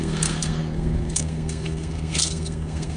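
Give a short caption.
A few sharp metallic clicks and scrapes from handling a 330 Conibear body-grip trap and its coil springs while trying to compress them, over a steady low hum.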